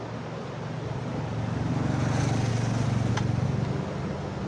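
A motor vehicle passing by: a low engine hum with road noise that swells to its loudest about two and a half seconds in, then fades. A single sharp click comes a little after the peak.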